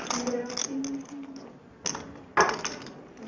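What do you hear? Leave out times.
Scattered light clicks of poker chips being handled at a card table, with faint murmur of voices.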